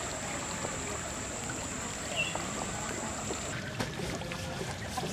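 Outdoor river ambience: a steady low wash of water and background noise with faint distant voices, and a few faint knocks and splashes in the second half.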